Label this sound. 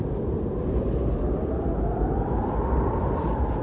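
rumble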